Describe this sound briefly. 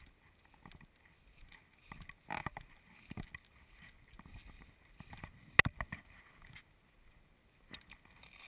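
Footsteps and legs brushing through tall grass while walking an overgrown track.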